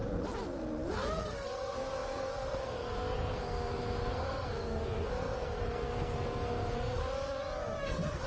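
Racing quadcopter's brushless motors (Xhover XH2204 2300KV) whining in flight, with low wind rumble. The pitch dips sharply and climbs back within the first second and a half, then holds fairly steady with small wobbles and dips again near the end.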